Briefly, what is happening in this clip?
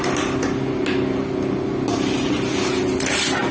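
Metal fountain pens and spiral notepads being handled and set down on a tabletop: scattered light clicks and knocks.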